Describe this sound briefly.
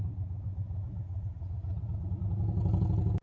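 Car engine and road noise heard from inside the cabin while driving.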